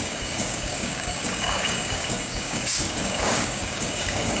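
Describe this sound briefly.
Estes EST-P 24-head aerosol-can leak tester running at production speed: a steady mechanical clatter of cans moving through the test heads, with many quick clicks and a constant high hiss.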